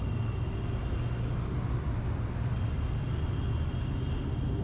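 Motorcycle ride through city traffic: a steady, loud rumble of engine, road and wind noise, with faint thin high tones in the background.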